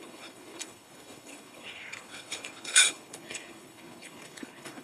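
Fork and spoon clinking against a plate in a few scattered clicks, the loudest a sharp clink about two and a half seconds in. A short high-pitched cat meow comes about one and a half seconds in.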